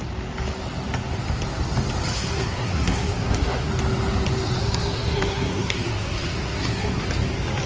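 Steady low mechanical rumble with a constant, slightly wavering hum, and a single sharp click near the end.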